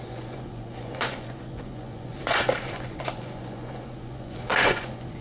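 Affirmation cards being shuffled and handled by hand: a few separate short rustles and snaps of card against card.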